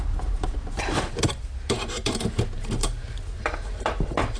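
Gloved hands handling a disassembled car alternator's metal housing and parts on a wooden workbench: rubbing and scraping, then a series of sharp clicks and knocks, the two loudest near the end.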